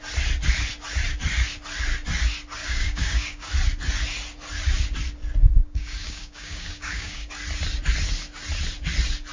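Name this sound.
rubbing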